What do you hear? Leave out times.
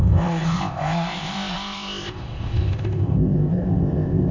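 Small youth dirt bike engines revving as the bikes ride one after another through a muddy woods section.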